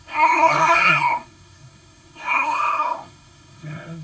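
Domestic cat meowing plaintively: three drawn-out meows, each about a second long, the second sliding down in pitch at its end, the last starting near the end. The owners hear these as cries of distress, the cat fretting over her companion cat taken away for surgery.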